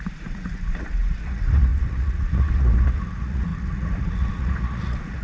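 Wind buffeting the microphone, loudest about one and a half to two and a half seconds in, over a faint steady whine.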